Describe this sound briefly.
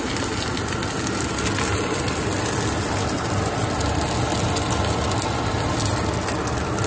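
A paratha frying in a non-stick pan.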